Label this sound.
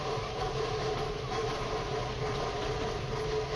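steam train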